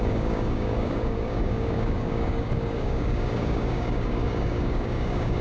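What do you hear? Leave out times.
Motorcycle being ridden on the road: the engine runs steadily under a loud, even rush of wind and road noise on the microphone.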